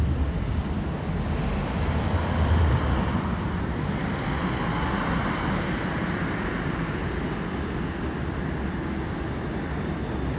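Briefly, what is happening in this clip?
Steady street traffic noise.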